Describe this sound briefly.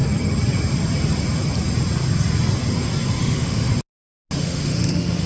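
Steady outdoor background rumble and hiss, of the kind road traffic makes.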